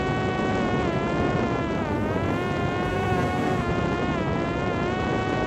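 High-pitched whine from a Parrot Disco drone's electric motor and propeller running at high power in steady flight. The pitch holds steady but dips briefly a couple of times and then recovers.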